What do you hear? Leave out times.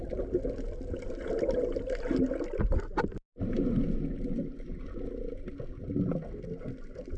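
Underwater sound from a camera in a waterproof housing: a muffled wash of moving water and gurgling, with scattered knocks and clicks against the housing.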